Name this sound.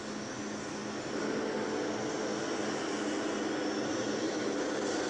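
train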